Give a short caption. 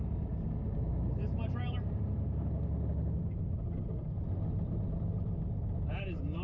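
Semi truck's diesel engine running steadily as the tractor rolls slowly along, heard from inside the cab, with short pitched, voice-like sounds coming and going over it.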